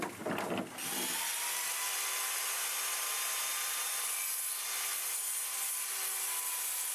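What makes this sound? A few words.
circular saw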